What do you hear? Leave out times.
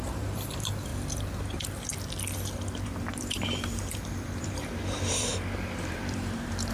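Close-up eating sounds: chewing, with scattered small clicks and scrapes of a spoon and fingers against the plates as rice and fish soup are eaten by hand.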